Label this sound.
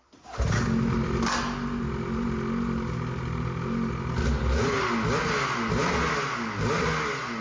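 snowmobile engine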